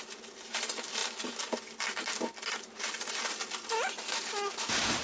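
Bubble-wrap packaging crinkling and crackling in irregular clicks as it is torn open and pulled off a bench part by hand, with a short rising squeak about three and a half seconds in.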